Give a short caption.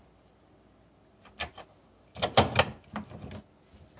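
Metal clicks and knocks of steel bolts being set by hand into a parking brake lever bracket.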